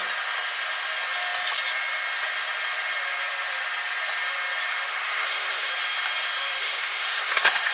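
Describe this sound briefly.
A steady hiss-like noise with faint thin tones.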